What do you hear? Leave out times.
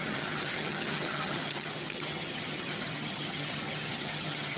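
Miniature railway passenger train running along the track: a steady rumble and rush of wheels on rail, with scattered sharp clicks.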